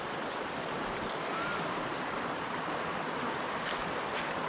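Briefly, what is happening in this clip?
Shallow rocky creek rushing steadily over stones, with a few faint clicks from footsteps on the rocks.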